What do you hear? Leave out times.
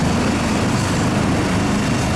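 Airbus H135 trauma helicopter running on the ground with its main rotor turning. Its steady turbine and rotor noise carries a few thin, high whining tones and does not change.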